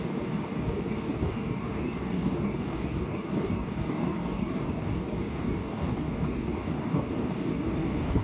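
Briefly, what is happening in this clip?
A Thai passenger train in motion, heard from inside the carriage: a steady low rumble of wheels on rails, with occasional light knocks.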